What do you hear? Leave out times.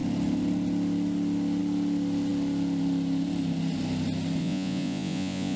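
Engine of a super modified two-wheel-drive pulling truck running steadily.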